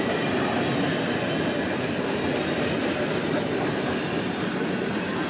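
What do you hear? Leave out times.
Grain hopper cars of a Canadian Pacific freight train rolling past: a steady rumble of steel wheels on the rails, with clicking from the wheels over the rail joints.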